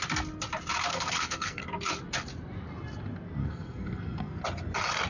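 Quarters clinking and clattering in a coin pusher machine, in several short bursts of metallic clicks.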